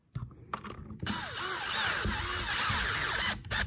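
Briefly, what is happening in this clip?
Small screws being driven into an RC crawler chassis with a driver. A few light clicks.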